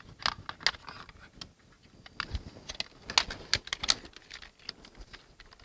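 Irregular clicks and light rattles of a small SDR receiver and its cables being unplugged and handled, in two bursts with a lull between.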